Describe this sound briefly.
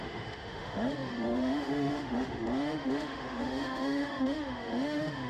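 Two-stroke enduro motorcycle engine revving up and down over and over as the bike is ridden along a rough dirt trail.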